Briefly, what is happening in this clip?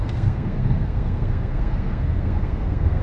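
Steady low rumble of a moving vehicle, with wind noise on the microphone.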